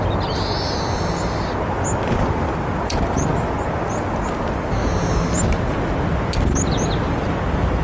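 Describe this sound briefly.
Small wild songbirds calling, a few short high chirps and brief call phrases over steady outdoor background noise.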